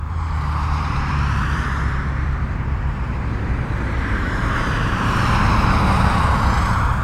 Weimar, Deutschland - suedpunkt
SeaM (Studio fuer elektroakustische Musik) klangorte - suedPunkt
Weimar, Germany, 23 April 2012